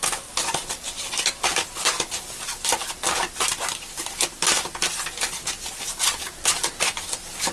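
A deck of tarot cards being shuffled by hand: faint, irregular soft clicks and flicks of cards against each other.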